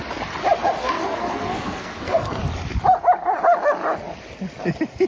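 Dogs splashing and running through shallow water as they play. About halfway through, a dog gives a quick run of short, high-pitched cries.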